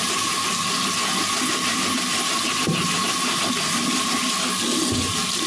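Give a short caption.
Tap water running steadily into a bathroom sink and splashing over a shoe held under the stream.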